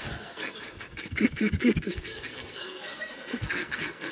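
Laughter after a joke: a room laughing softly, with short breathy chuckles close to the microphone about a second in.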